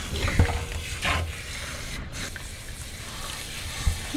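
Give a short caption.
Kitchen sink hand sprayer spraying water steadily over a wet puppy and splashing into a stainless steel sink.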